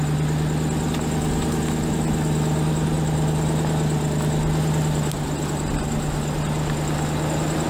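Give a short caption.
2022 Ram TRX's supercharged V8 and drivetrain running steadily at a crawl under its low-speed crawl control, heard from inside the cab as a low drone.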